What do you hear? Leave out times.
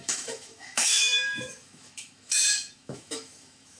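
Stainless steel cooking pots and lids struck by a child as a makeshift drum kit.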